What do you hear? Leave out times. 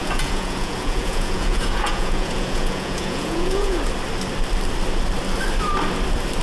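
Food sizzling steadily on a hibachi griddle.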